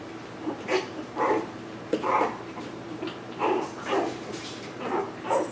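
Young puppies giving a string of about seven short yips and little barks while they play-fight.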